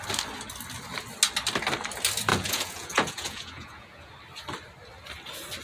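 Scattered light knocks, clicks and scrapes of plastic trim being handled under the hood, quieter for a second or so near the end.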